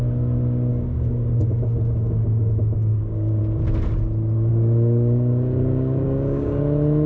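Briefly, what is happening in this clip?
Renault Clio 4 RS's 1.6-litre turbocharged four-cylinder engine heard from inside the cabin under hard acceleration on track.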